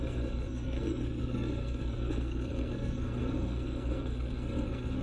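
Metal lathe running with its chuck spinning a workpiece: a loud, steady machine drone.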